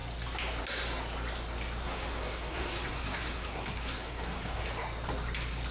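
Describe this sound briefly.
Tap water trickling steadily from a faucet onto a wet eel-cleaning board, over a constant low hum, with a few sharp knocks as the eel is handled.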